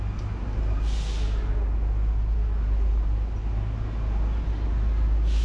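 City street traffic, a steady low rumble with background road noise. It is broken twice by a short burst of hiss, about half a second in and again right at the end.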